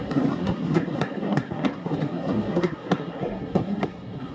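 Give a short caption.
Steam locomotive working hard as it approaches with a dense exhaust rush.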